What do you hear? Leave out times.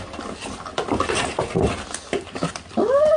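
A litter of four-week-old puppies chewing and tearing at raw meat and bones: many short wet smacks and clicks.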